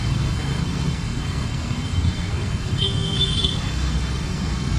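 Steady outdoor background noise with a low rumble of road traffic, and a brief high-pitched tone lasting under a second about three seconds in.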